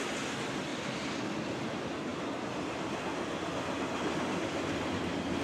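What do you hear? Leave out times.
Loaded Canadian Pacific double-stack container cars rolling past, their wheels clattering steadily over the rail.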